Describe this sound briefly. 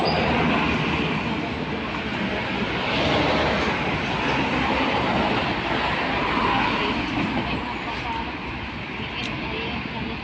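Road traffic.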